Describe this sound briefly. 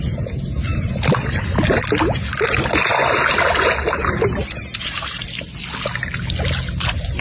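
Hooked carp splashing and thrashing at the water's surface near the bank, in two bouts.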